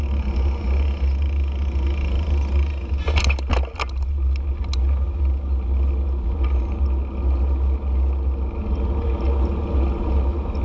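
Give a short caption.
Road noise from a moving vehicle in busy traffic, picked up by a camera mounted on it.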